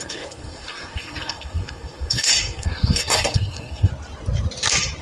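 Hand pruning shears snipping through thin peach branches: two sharp snips about two and a half seconds apart, with fainter clicks between them.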